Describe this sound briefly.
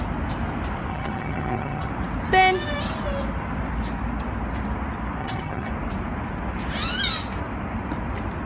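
Small children's short, high-pitched squeals while playing.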